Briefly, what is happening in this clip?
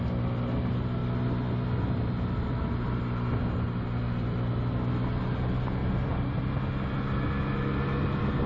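2007 Honda Ruckus's 49cc four-stroke single-cylinder engine running under a steady rush of wind and road noise.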